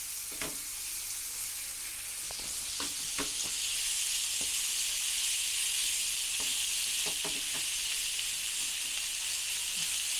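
Salted, spiced chicken pieces sizzling in oil in a frying pan as their water cooks out, stirred with a wooden spatula that knocks and scrapes against the pan now and then. The sizzle gets louder about three seconds in.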